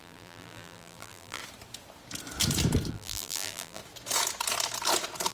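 A 2019 Bowman Platinum baseball card pack's wrapper being torn open and crinkled, with the cards rustling as they are pulled out. It is a quick run of crackly tears and rustles that starts about one and a half seconds in, after a near-quiet start.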